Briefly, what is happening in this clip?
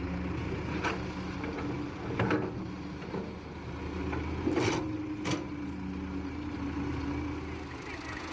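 Diesel engines of an excavator and a Massey Ferguson 260 tractor running steadily at low revs.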